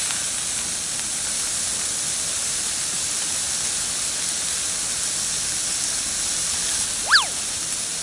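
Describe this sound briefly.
Wagyu beef slices sizzling steadily on a hot round slotted grill plate over a portable gas burner, with a few short clicks and taps from chopsticks turning the meat.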